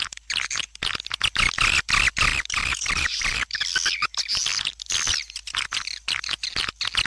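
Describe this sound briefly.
Recorded swiftlet chick calls ('baby walet'), the roosting call ('suara inap') played to lure swiftlets into a bird house.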